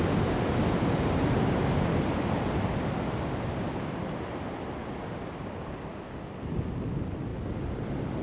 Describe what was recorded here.
At the beach, Sound of the waves, Zoom H2n MS+XY